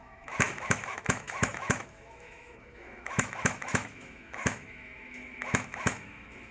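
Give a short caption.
Airsoft gunfire in the arena.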